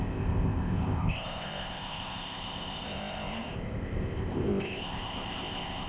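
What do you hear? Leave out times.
Onboard sound of a 125cc two-stroke TaG racing kart engine at race pace, its pitch climbing as it accelerates down the straights and falling away as it slows into the corners, over and over.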